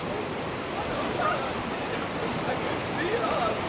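Fast river rapids rushing steadily, with faint voices a couple of times underneath.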